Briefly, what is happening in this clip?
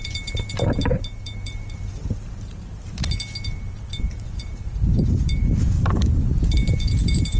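Rapid metallic clicking with a bright ringing tone, in three bursts, with a few dull knocks.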